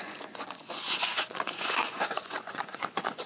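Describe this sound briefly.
Hot Wheels blister pack, a plastic bubble on a cardboard card, crinkling and crackling as hands work at opening it.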